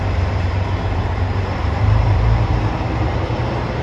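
JR Shikoku 1000 series diesel railcar running at a station platform: a steady low diesel engine drone with rail and running noise, swelling slightly about two seconds in.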